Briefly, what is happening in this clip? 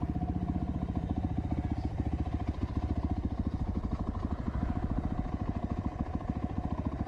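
Dirt bike engine running through a new aftermarket exhaust, an even, rapid pulsing that holds steady as the bike rolls along a dirt trail.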